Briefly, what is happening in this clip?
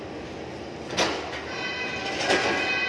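Construction-site din.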